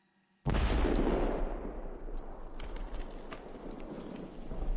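About 50 lb of Tannerite (binary exploding target) strapped to a poplar tree detonating: a sudden, very loud blast about half a second in, then a long low rumble that slowly dies away, with a few sharp cracks in the tail.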